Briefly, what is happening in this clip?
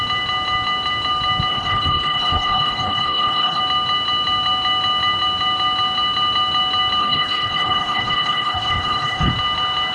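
The electric bells of a Dutch AHOB level crossing ringing fast and continuously as the crossing closes.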